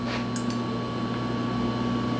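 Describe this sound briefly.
A steady electrical hum with a few sharp knocks.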